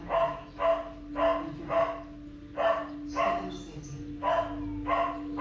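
A dog barking repeatedly: about ten short barks, roughly two a second, with a couple of brief pauses.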